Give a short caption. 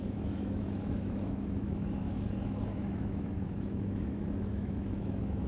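Steady low mechanical hum with a constant droning tone.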